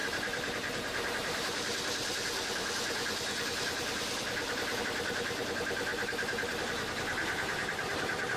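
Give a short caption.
A boat's engine running steadily at an even, rhythmic pace, heard from on board the vessel.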